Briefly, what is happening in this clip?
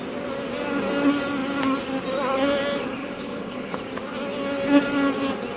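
Honeybees buzzing around an opened hive: a faint steady hum, with single bees flying close past and swelling louder several times. The beekeeper hears no queenless roar from the colony but finds the bees aggressive.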